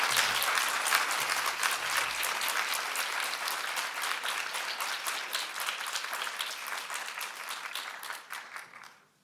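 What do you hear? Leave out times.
Audience applauding, many people clapping.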